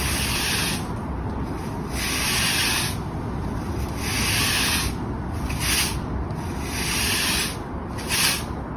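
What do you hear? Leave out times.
Hard-bristle broom sweeping dirt and grass clippings across concrete paving blocks.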